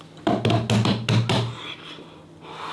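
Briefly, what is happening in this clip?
Sounds of someone eating at a kitchen bench.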